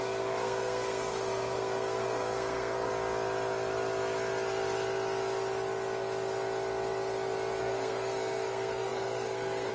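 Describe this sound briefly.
Electric pressure washer running steadily, its motor and pump humming under the hiss of a foam cannon spraying snow foam.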